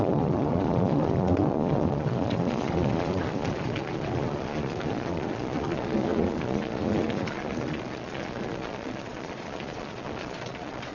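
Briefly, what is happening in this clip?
Thunderstorm.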